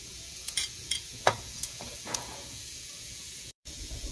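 Cumin seeds sizzling in hot cooking oil, a steady faint hiss broken by several sharp crackles in the first half, then a brief dropout near the end.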